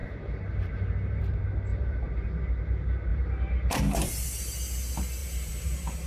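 Homemade compressed-air tennis ball cannon firing once, a little past halfway: a sharp blast, then a hiss of escaping air that slowly fades.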